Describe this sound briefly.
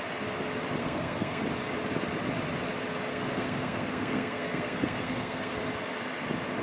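Cummins 6.7L ISB diesel engine of a Ford F750 bucket truck running with the PTO engaged to drive the Altec aerial boom's hydraulics.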